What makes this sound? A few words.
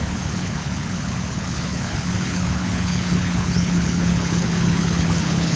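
engine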